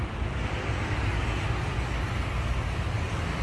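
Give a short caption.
Steady city road traffic: cars and motorcycles passing on a multi-lane street, a continuous low rumble of engines and tyres.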